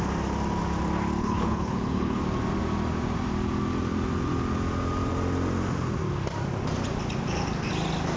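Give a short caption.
Go-kart engine running hard on track, its pitch climbing as the kart accelerates and dropping back several times as it slows for corners.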